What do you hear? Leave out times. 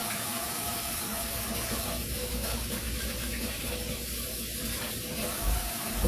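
Kitchen sink tap running in a steady stream while hands are washed under it.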